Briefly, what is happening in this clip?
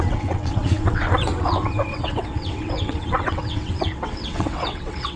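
A flock of native chickens clucking softly while they feed, with many quick taps of beaks pecking grain off a concrete floor.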